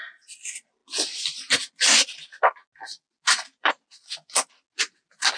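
Paper sticker sheets and tweezers being handled: rustling and crinkling with a string of short, sharp clicks as planner stickers are peeled and placed.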